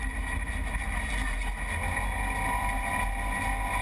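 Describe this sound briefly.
Side-by-side UTV driving fast on a dirt road, its engine running steadily under load, picked up by a camera mounted on the vehicle with a constant wind rumble over the microphone.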